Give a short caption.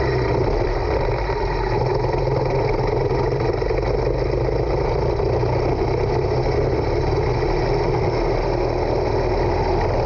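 Onboard sound of a racing go-kart: its small engine running hard at speed, mixed with wind rushing over the camera microphone, steady throughout.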